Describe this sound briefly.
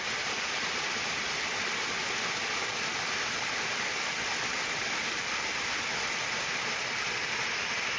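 Steady rushing of flowing water at a koi pond, an even splashing hiss.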